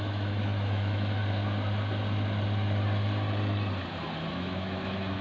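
An engine running steadily up close, with a deep hum that drops in pitch and eases off about three and a half seconds in as it slows.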